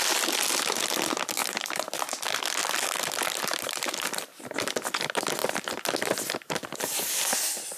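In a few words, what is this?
packaging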